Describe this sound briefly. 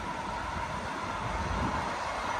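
Freight train passing at speed.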